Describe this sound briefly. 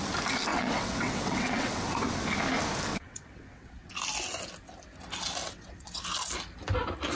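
Crunching and chewing of fried onion rings, a run of short crisp crunches and mouth clicks.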